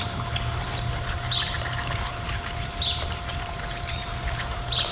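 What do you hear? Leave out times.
A large flock of small songbirds chirping continuously, with many short calls overlapping. A faint steady hum runs underneath.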